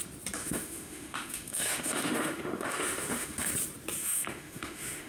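Pages of a large paperback picture book being handled and turned: faint paper rustling with scattered small taps and clicks.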